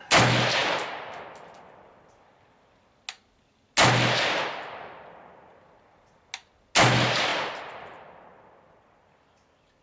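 Three single shots from an M14-pattern 7.62x51mm semi-automatic rifle firing ball ammunition, about three and a half and then three seconds apart. Each shot is a sharp crack followed by an echo that dies away over a couple of seconds. A short, sharp click comes shortly before the second and the third shot.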